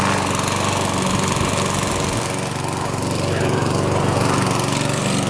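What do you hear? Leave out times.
Small single-cylinder gasoline engine of a walk-behind push mower running steadily as the mower is pushed across the lawn.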